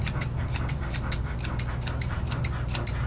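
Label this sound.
thinning shears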